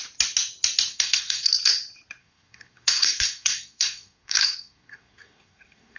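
3D-printed plastic wind-up car being wound by hand, its spring-motor ratchet clicking: a run of sharp clicks lasting about two seconds, a short pause, then a second run that stops a little past the middle.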